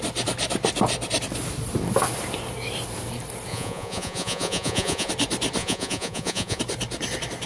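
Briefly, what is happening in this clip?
Black paint marker scrubbing back and forth over a textured canvas board in quick, short strokes: a dry, rapid scratchy rubbing.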